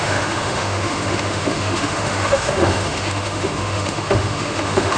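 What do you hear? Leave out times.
Mutton stock boiling hard in a pot on high flame, bubbling and crackling steadily as it reduces down to a thick gravy.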